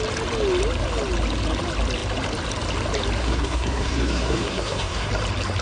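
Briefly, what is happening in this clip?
Water pouring from several spouts beneath concrete slabs into a shallow fountain pool, a steady splashing rush.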